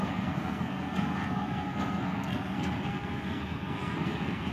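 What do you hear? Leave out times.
Diesel locomotive engine running with a steady drone and rumble, with faint steady whining tones over it.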